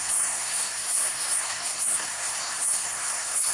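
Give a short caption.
Night insects chirping.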